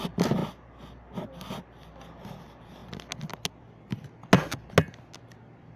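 Handling noise: scattered clicks and knocks with some rubbing as hands move the camera and the plastic spinner pieces, two louder knocks about four and a half seconds in.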